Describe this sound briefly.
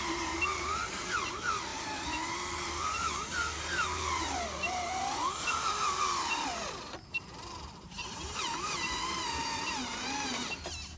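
Motor and gearbox of a homemade radio-controlled dump truck loaded with soil whining as it drives, the pitch sliding up and down with the throttle.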